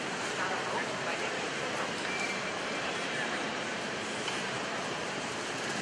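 Steady background noise of a large indoor arena, with an indistinct murmur of spectators' voices.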